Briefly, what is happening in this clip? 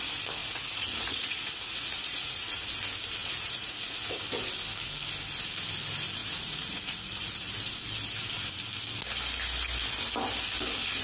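Diced chayote sizzling in hot oil in a kadai.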